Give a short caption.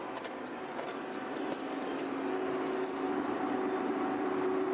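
Steady hiss and hum of a convenience store interior.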